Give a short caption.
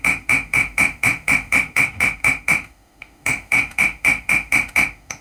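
Chasing hammer tapping a steel chasing tool into 0.6 mm copper sheet set in pitch.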